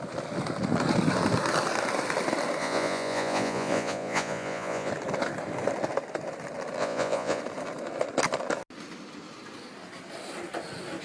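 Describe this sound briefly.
Skateboard wheels rolling on concrete and asphalt, with sharp clacks as the board strikes the ground on tricks and landings, in several short clips that start and stop abruptly.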